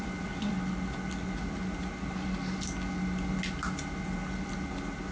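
Mouth sounds of someone biting and chewing a fresh strawberry, leafy top and all, with a few soft wet clicks and squelches. A steady low hum runs underneath.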